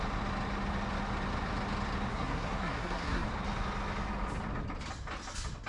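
Scania lorry's diesel engine running steadily with a low hum, heard from the cab with the window open. Several short air hisses come near the end.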